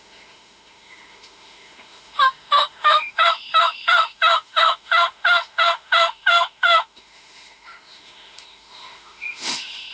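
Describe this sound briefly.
Wild turkeys calling.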